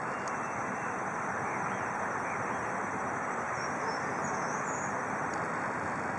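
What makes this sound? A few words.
miniature train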